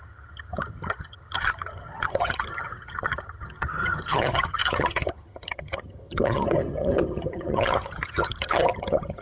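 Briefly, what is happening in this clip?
Seawater sloshing, splashing and gurgling around a camera held at the waterline, dipping in and out of the water in irregular surges.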